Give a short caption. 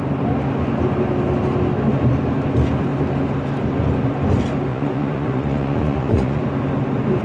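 Inside a 2010 MCI D4500CL coach cruising at highway speed: its Cummins ISM inline-six diesel drones steadily under tyre and road noise. A few light knocks from the cabin come early in the run.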